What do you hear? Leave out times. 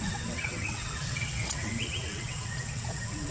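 Forest ambience: a steady high insect tone and short, repeated bird chirps over a low rumble.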